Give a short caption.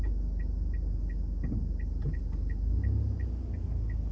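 Car cabin of a Toyota Tank during parking.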